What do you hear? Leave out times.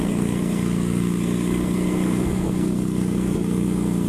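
Motorcycle engine running at a steady, low speed, its pitch holding even.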